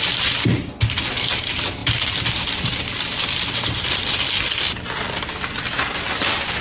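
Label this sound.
parchment paper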